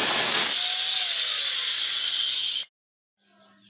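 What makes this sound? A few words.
metal cutting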